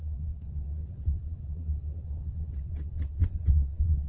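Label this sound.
insects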